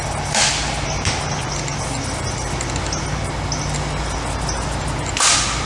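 Two compound bow shots, about five seconds apart, each a sudden sharp snap of the string on release. A lighter click follows the first, and a few light clicks follow the second.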